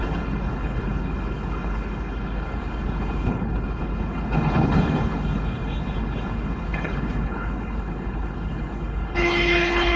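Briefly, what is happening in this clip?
Steady rumbling noise of an express train drawing near.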